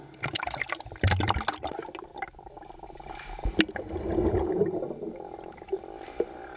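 Pool water splashing and gurgling as the camera goes under the surface, then muffled underwater sound with a steady hum.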